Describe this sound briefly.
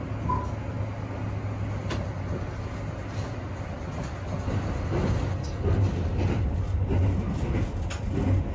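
Sunrise Express 285-series sleeper train running, heard from inside the car.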